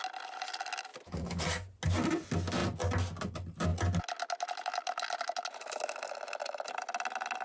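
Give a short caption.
Fingertips rubbing and rolling old pickguard adhesive off an acoustic guitar's top: a dense, scratchy rubbing made of many tiny irregular ticks, broken by a couple of brief cuts.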